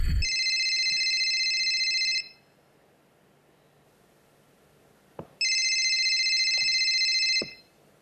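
Telephone ringing twice, each ring a trilling tone about two seconds long, the rings about three seconds apart. A thump comes just before the first ring.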